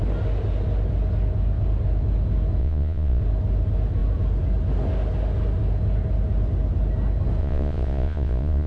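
Passenger ferry under way, heard from its open stern deck: a loud, steady low rumble of engine and churning wake, with a steady hum running through it.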